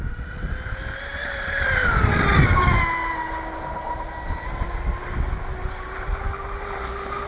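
Electric RC speedboat's Medusa 3670 2000kv brushless motor whining at full speed on 6S power. It is loudest as the boat passes close about two and a half seconds in, where the pitch slides down, then it settles into a steady, lower whine as the boat runs away.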